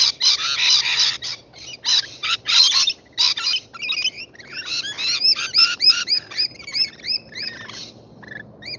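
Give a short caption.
Parrots calling: rapid, high chattering and shrill screeches.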